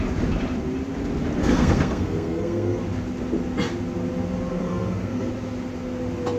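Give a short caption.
Cabin noise of a MAN Lion's Classic city bus converted to electric drive, running on the road.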